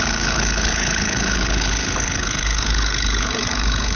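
Steady machine hum with a high hiss, running evenly with no clear start or stop.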